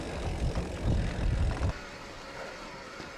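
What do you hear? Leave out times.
Mountain bike ridden over the ground, heard from a handlebar-mounted camera: wind rushing on the microphone, with the tyres and frame rattling and knocking.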